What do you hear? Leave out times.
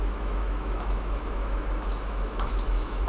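A few faint, scattered clicks over a low steady hum: clicks of computer input as the on-screen pen annotations are undone.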